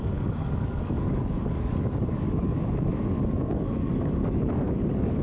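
Wind buffeting the microphone of a moving e-bike: a steady, even low rumble with no break.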